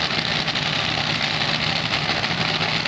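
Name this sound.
drag car engine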